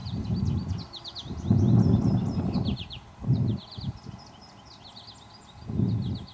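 Wind buffeting the microphone in gusts, with many birds chirping over it in quick, high, repeated notes and short trills.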